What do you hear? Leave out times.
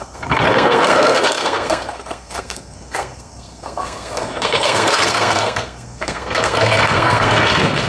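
Steel floor jack rolled across a concrete floor, its wheels and frame rattling with metallic clanks.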